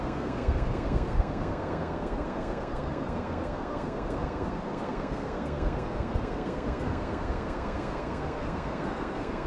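Steady rush of river current, with gusts of wind buffeting the microphone in uneven low rumbles.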